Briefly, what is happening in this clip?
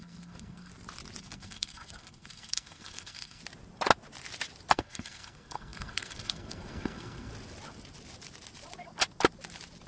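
Plastic bubble wrap rustling and crinkling as it is folded around small cards.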